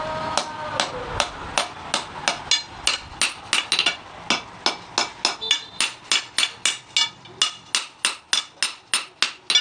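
Hand hammer striking a red-hot steel sword blade, forged from a shock absorber piston rod, on a steel post anvil: a steady run of sharp metallic blows, about three to four a second, as the blade's edge is forged out.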